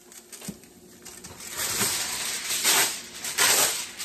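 A sheet of aluminum foil pulled off its roll, crinkling and rustling, loudest near the end.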